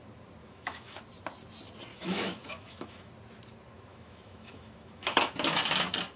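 A wooden ruler and a sheet of plexiglass handled on a tabletop: scrapes and light clacks starting about half a second in, then a louder stretch of scraping and rubbing near the end.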